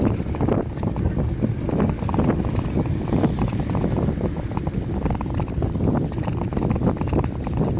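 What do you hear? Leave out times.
Wind buffeting the microphone of a camera on a moving bicycle: a dense low rumble with irregular gusts.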